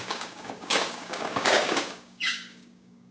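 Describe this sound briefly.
Plastic grocery packaging and a paper grocery bag rustling and crinkling in bursts as items are pulled out and handled, with short pauses between. A faint steady low hum runs underneath.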